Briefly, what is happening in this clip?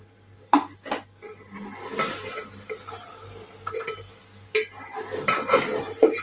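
Perforated metal skimmer scraping and clinking against the sides of a metal cooking pot while rice is turned over and mixed.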